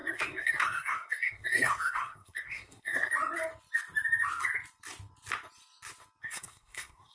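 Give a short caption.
Kitchen knife slicing shallots on a wooden cutting board.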